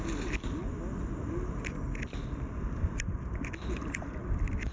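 Wind rumbling on the microphone, with a few sharp clicks.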